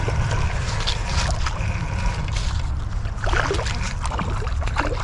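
Steady low wind rumble on the microphone, with a few faint clicks while a hooked crappie is played on a spinning rod.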